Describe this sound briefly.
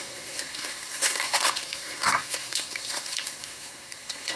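Plastic bags and bubble wrap crinkling and rustling in irregular short bursts as small tool parts are handled and unwrapped by hand.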